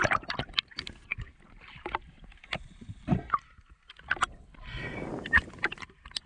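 Seawater splashing and sloshing around a spearfisher's camera at the surface, with many sharp clicks and pops throughout and a longer burst of splashing about four and a half seconds in.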